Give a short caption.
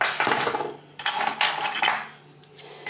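Metal padlocks, keys and lock cylinders being handled.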